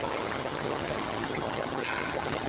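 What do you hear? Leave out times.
Chicken deep-frying in hot oil: a steady sizzle with fine crackling throughout.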